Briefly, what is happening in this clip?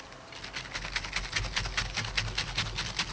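Cabbage being shredded on a mandoline slicer.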